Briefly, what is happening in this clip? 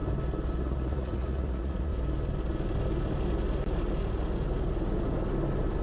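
Airbus AS350 B3 Esquilo helicopter running: a steady drone of rotor and single turbine with a constant whine.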